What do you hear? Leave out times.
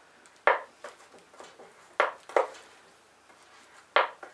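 Sharp clinks and knocks of small hard objects being handled at a worktable, about nine irregular strikes with a brief ring after each, starting suddenly a moment in.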